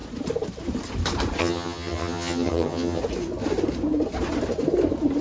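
Homing pigeons cooing inside a wooden loft, a steady low warbling with a few faint clicks.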